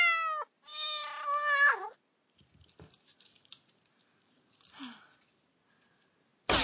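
A cat meows twice: the first call rises and falls, the second is lower and longer and drops at the end. A few faint clicks follow, then two sharp knocks about six and a half seconds in, the first the loudest sound here.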